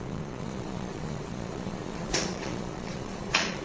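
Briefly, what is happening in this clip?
Steady low electrical hum.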